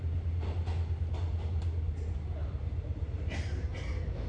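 Baekdudaegan canyon train carriage running through a tunnel, heard from inside: a steady loud low rumble with a few sharp clacks from the wheels on the rails.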